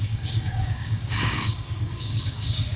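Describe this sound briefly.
Insects droning in a steady high-pitched chorus.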